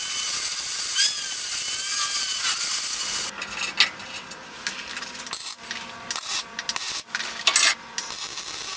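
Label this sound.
band saw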